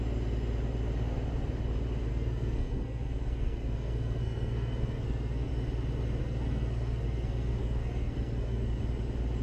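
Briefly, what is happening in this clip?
Peterbilt semi truck's diesel engine and tyres running at a steady road speed, a constant low drone.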